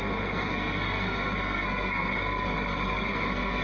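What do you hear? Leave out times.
Kubota tractor's diesel engine running steadily while it carries a tote of firewood on pallet forks.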